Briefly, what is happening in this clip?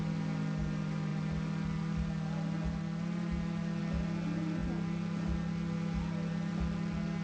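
Multirotor drone's motors and propellers, heard through its own onboard camera: a loud, steady hum made of many evenly spaced tones.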